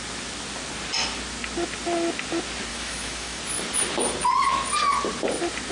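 Puppy whimpering in short, soft whines, then a higher, louder whine about four and a half seconds in, with a few sharp clicks in between.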